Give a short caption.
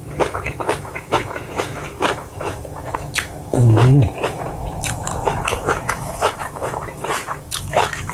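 A person eating close to the microphone, chewing and crunching raw lettuce, cucumber and rice noodles in a spicy salmon salad. There are many small crisp crunches and mouth clicks.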